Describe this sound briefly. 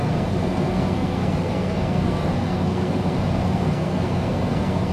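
Air conditioner running steadily: an even rush of airflow over a low, constant hum.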